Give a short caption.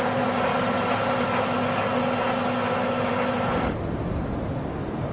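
Farm tractor's diesel engine running steadily as it pulls a cultivator.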